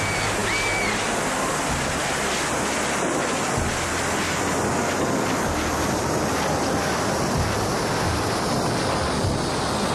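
Wind rushing over the microphone of a rider speeding down a zipline: a loud, steady noise without a break.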